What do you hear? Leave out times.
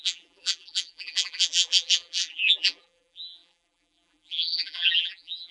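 Budgerigars chattering and warbling: a busy run of chirps mixed with stretches of rapid clicking notes.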